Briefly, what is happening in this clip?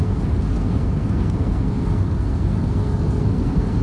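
Cabin noise inside an Airbus A321-231 during landing: a steady deep rumble of the IAE V2500 engines and airflow, with a faint steady whine.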